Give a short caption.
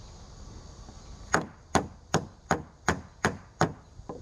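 A Sennheiser handheld dynamic microphone knocked repeatedly against wooden deck boards.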